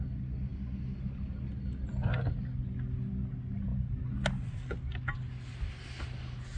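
Boat motor idling: a steady low hum, with a few light clicks about midway.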